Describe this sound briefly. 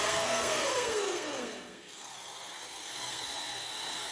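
Handheld power drill boring holes through a wooden slingshot base. The motor whines in three long runs with brief stops between, its pitch sagging as the bit bites into the wood and rising again as it frees.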